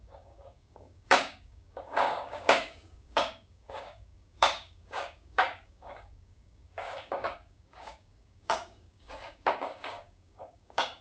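Colored blocks being picked up, stacked and set down on a board, making a string of irregular knocks and clacks with a few short scraping slides.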